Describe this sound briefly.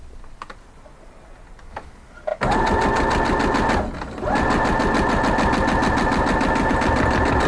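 Domestic electric sewing machine stitching a seam at steady speed, its motor whine under rapid needle strokes.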